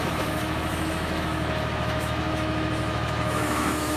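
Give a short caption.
Diesel tractor engine running steadily under load as it drives a tractor-mounted Bull V2 backhoe digging earth, with a steady high tone over the engine note.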